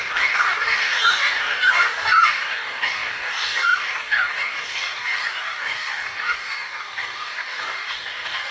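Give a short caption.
Many birds chattering and calling at once, a dense continuous din of short calls with sharper ones standing out.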